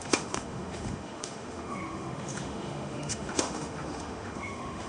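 Tennis ball struck hard with a racket twice: a serve right at the start and a return swing about three and a half seconds in, each a sharp pop, with softer ball bounces between.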